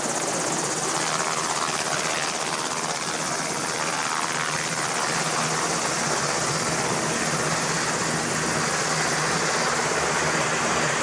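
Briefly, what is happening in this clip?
Enstrom 480 turbine helicopter running on the ground: a steady, loud noise of engine and rotor, with a thin high whine over it.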